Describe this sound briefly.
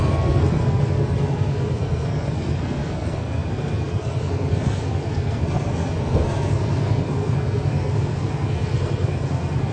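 Cummins ISL9 diesel engine of a 2012 NABI 40-SFW transit bus running under way.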